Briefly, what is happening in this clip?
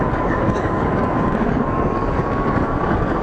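Electric go-kart motor whining from on board, its pitch sinking and climbing again with the kart's speed through the laps, over a steady chassis and tyre rumble. Short tyre squeals come again and again as the kart slides through the corners.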